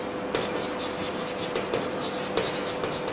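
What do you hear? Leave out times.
Chalk writing on a blackboard: faint scratching with a few light taps as the letters are formed, over a faint steady hum.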